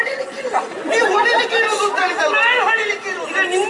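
Speech: a man talking in a stage dialogue.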